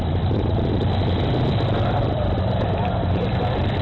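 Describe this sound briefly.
Demolition derby cars' engines running together in the arena, a loud steady din with a low hum.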